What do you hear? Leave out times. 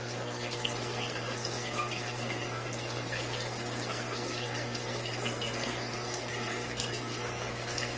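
Reef aquarium's water circulation running: steady trickling and dripping water over a constant low pump hum.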